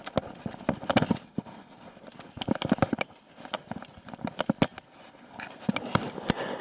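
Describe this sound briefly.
Irregular clusters of loud sharp knocks, clicks and rattles from handling gear in an aluminium jon boat while a small catfish is hooked and reeled alongside, with hands bumping right at the microphone.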